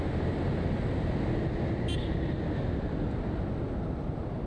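Motorcycle riding noise from a rider-mounted microphone: wind rushing and the engine and tyres running steadily, with a brief click about two seconds in.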